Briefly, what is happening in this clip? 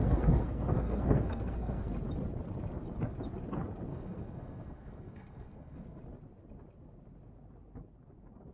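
Military-style jeep driving along a dirt track.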